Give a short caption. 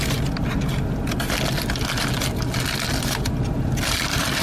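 Aluminium foil burger wrapper being crinkled and rustled by hand as it is peeled open, in irregular crackling bursts.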